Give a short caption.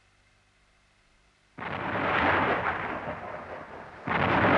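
Two claps of thunder.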